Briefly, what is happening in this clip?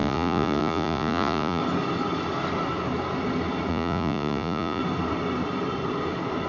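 Brightline passenger trains led by Siemens Charger SCB-40 diesel-electric locomotives passing at close range.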